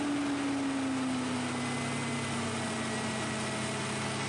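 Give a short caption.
2001 GMC Sierra's Vortec V8 held above idle by hand at the throttle, running steadily.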